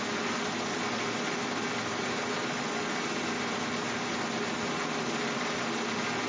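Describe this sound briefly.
Benchtop metal lathe running steadily at a constant pitch while a pen blank is turned on it.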